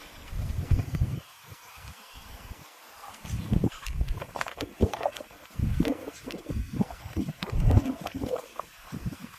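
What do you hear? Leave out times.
Wind buffeting the phone's microphone in irregular low gusts that come and go.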